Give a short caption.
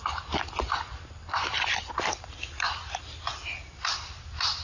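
A macaque chewing and biting into a ripe mango at close range.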